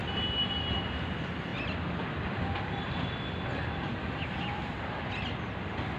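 Train running on the rails: a steady rumble, with a faint thin high tone twice.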